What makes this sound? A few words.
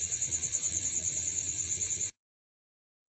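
trill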